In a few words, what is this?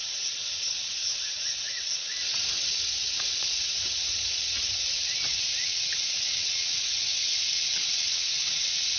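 ambient noise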